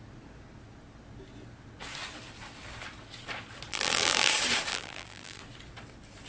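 A sheet of newspaper rustling and being torn by hand into strips, with short rustles from about one and a half seconds in and the loudest, longest tear, about a second long, around three and a half seconds in.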